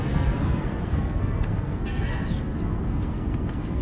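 Steady low outdoor rumble with wind on the microphone. A few faint clicks and knocks come from a folded stroller's frame and wheels as it is pushed into a car trunk.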